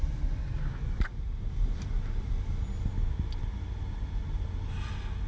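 Steady low rumble of a car's running engine and cabin, heard from inside the car as it sits in slow traffic. A single sharp click about a second in.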